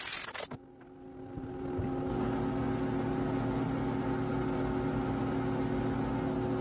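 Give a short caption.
Steel milling-machine vise being unbolted and lifted off a machining center's table: several short metal clanks and rattles over a steady machine hum.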